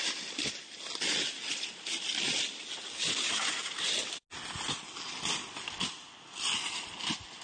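Grass and brush being slashed and cut by hand: irregular swishing, crunching strokes about one a second, with a brief dropout about halfway through.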